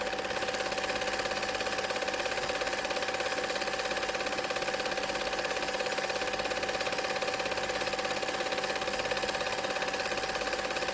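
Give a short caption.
Film projector running: the steady mechanical clatter of the film transport, with a constant whirring hum beneath it.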